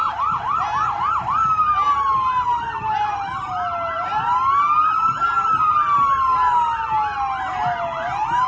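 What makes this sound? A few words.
siren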